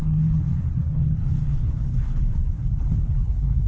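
Steady low rumble of a car's engine and tyres on a rain-wet road, heard from inside the cabin.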